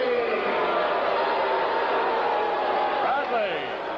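Ring announcer's amplified voice holding one long drawn-out note over crowd noise, falling away about three and a half seconds in.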